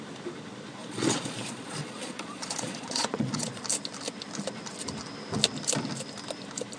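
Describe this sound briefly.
Bearded dragon feeding: scattered sharp clicks and crunches as it snaps up insects from a loose pellet substrate, with the pellets rattling.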